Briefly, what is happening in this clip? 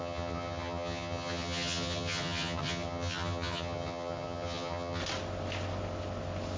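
Flip-flop soles stepping on and crushing cream puffs spread on a plastic sheet.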